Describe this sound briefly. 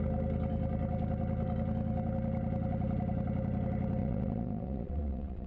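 1985 Pontiac Trans Am's V8 exhaust, heard close up from the moving car, running steadily as it cruises.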